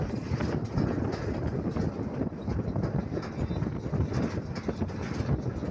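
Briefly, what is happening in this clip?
Tata twelve-wheel truck driving at highway speed, heard from the cab: a continuous loud rumble of engine and road noise with a constant rattle running through it.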